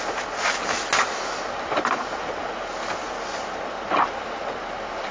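Windshield wipers sweeping on a Mercury Grand Marquis idling with its garage door opening ahead, heard inside the cabin: a sharp click about a second in, then a short swishing squeak about every two seconds over a steady cabin hum.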